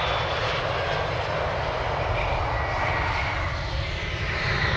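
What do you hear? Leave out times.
Boeing 767-300 airliner's twin jet engines during a landing: a steady whine that falls in pitch as the plane passes and touches down.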